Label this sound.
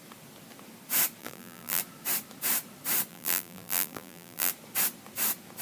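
airbrush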